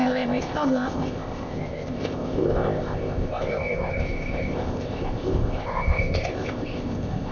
Av H. Colegio Militar, Bosque de Chapultepec I Secc, Ciudad de México, CDMX, México - Vendedores del Bosque de Chapultepec
Caminata entre los puestos del Bosque de Chapultepec, justo afuera del zoológico. Domingo 15hrs.
Ciudad de México, CDMX, Mexico, 29 July, 15:00